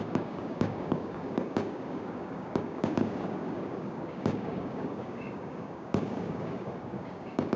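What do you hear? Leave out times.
Aerial firework shells bursting: many sharp bangs in quick succession over a steady background din.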